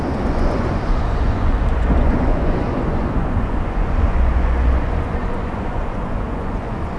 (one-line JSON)
{"title": "Binckhorst, Den Haag - Birds", "date": "2012-02-06 19:04:00", "description": "Some ducks and coots swimming and making some interesting sounds. At 2:25, a small bird came to visit them by flying very close to the water. In the background you can hear the cars driving over the carbridge at the Binckhorstlaan.\nRecorded using a Senheiser ME66, Edirol R-44 and Rycote suspension & windshield kit.", "latitude": "52.06", "longitude": "4.34", "altitude": "1", "timezone": "Europe/Amsterdam"}